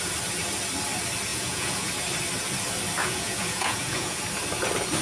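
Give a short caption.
Steady hiss of rain falling, even throughout.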